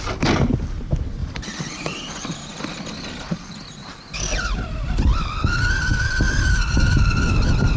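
Electric motor and drivetrain of an Associated Pro2 SC10 RC short-course truck whining as it drives off across sand. About four and a half seconds in it gets louder: the high whine dips, then rises and holds a steady pitch as the truck runs on.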